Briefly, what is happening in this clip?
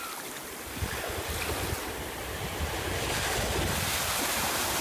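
Shallow sea waves lapping and washing up over a sandy shore.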